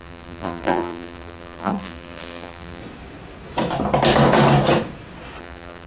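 Metal tools and parts clicking and clattering during work on a motorcycle's rear axle and chain adjusters: two single knocks in the first couple of seconds, then a quick rattling run of clicks lasting about a second, near the middle.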